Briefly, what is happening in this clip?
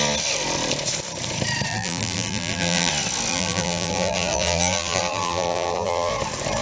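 Vintage trials motorcycle engine revving up and down in repeated short throttle bursts as the bike climbs over logs.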